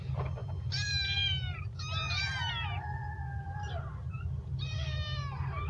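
Young kittens meowing: several high calls that each fall in pitch, one drawn out in the middle, over a steady low hum.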